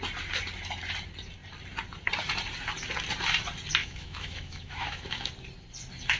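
Footsteps on loose stone and rock debris: irregular crunches, scuffs and small clicks of stones shifting underfoot.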